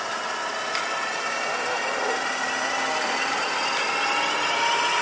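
Large-scale radio-controlled helicopter running up on the ground: a steady mechanical whine from its engine and rotor, slowly rising in pitch and loudness as it spools up.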